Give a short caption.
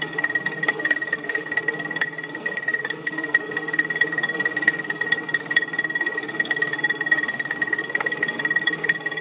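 Millrite milling machine spindle running a corner-rounding cutter along the edge of an aluminium plate: a steady high whine and a rougher, louder cutting sound over the motor's hum.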